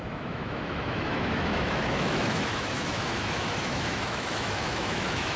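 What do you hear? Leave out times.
E5-series Shinkansen passing through the station at speed on the through track.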